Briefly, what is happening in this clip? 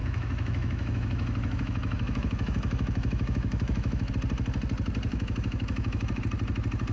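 A KTM EXC-F 450 enduro bike's single-cylinder four-stroke engine idling steadily through an Akrapovič exhaust.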